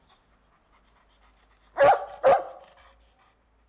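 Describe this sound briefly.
Estrela Mountain Dog barking.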